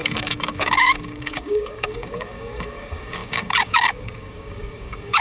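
Scattered small clicks and taps of metal tweezers and hand tools being handled and set down on a silicone work mat, over a faint steady hum.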